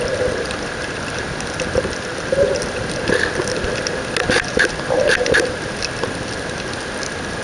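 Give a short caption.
Underwater ambience heard through a submerged camera.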